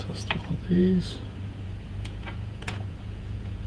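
Small metal screws clicking and ticking as they are handled and tried against a 2.5-inch hard drive's mounting hole, a few sharp ticks in the second half, over a steady low electrical hum.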